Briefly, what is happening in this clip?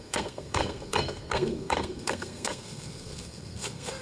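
Stone pestle pounding chillies and sliced root in a heavy stone mortar.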